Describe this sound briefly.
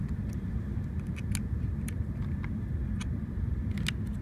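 Steady low rumble of a moving vehicle's cabin, with a faint steady whine, like riding a Shinkansen train.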